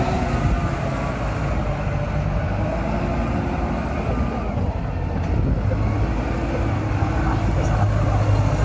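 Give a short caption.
Engine of a 4.5-ton four-wheel-drive all-terrain forklift running under load as it works over rough, dug-up dirt ground. Its pitch rises and falls with the throttle.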